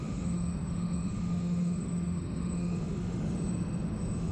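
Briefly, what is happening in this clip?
Onboard sound of a model plane's electric motors and propellers droning steadily in flight, with wind rush and a steady high whine.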